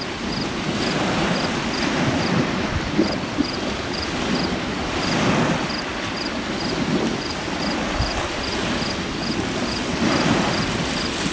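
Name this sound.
waves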